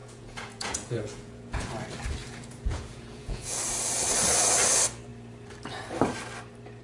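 Aerosol can of whipped cream spraying in one continuous hiss of about a second and a half, loading the Pie Face game's hand with cream; it swells slightly and cuts off suddenly. A few light knocks from handling the game come before and after.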